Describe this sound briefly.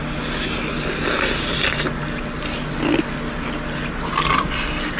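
Scattered handling sounds of a tumbler and gear on a camp table: a few light clicks and knocks.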